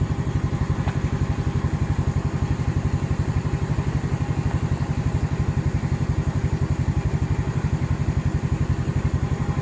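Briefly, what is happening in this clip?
Yamaha Mio-class automatic scooter's single-cylinder four-stroke engine idling steadily at about 1,400 rpm, an even fast putter.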